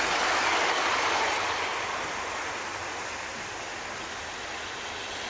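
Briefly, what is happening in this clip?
00 gauge model trains running round the track.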